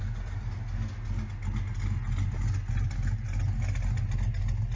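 LS1 5.7 L V8 of a 2004 Pontiac GTO running at idle, loud and deep, with a freshly installed Texas Speed cam, Pacesetter headers and a catback exhaust; the owner calls it pretty rowdy.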